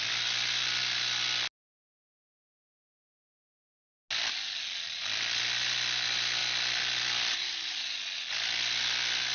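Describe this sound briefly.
Corded electric hammer with a pointed chisel pounding the face of a red sandstone block to rough-dress it, a loud harsh rattle in long runs. Between runs the motor briefly winds down with a falling whine.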